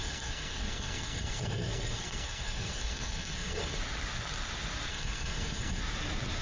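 Fried rice sizzling faintly in a kadai as a wooden spatula stirs it, with a few soft scrapes and taps, and a sharper knock near the end.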